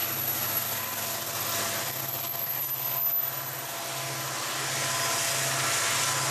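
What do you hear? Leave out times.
Two CC 205 diesel-electric locomotives working in double traction, passing under power with a steady deep engine drone, over the rumble and clatter of the long train of coal hopper wagons on the rails.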